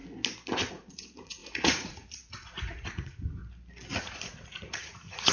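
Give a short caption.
Cardboard shipping box being cut and opened by hand: irregular rustling, scraping and tearing of cardboard and packing tape.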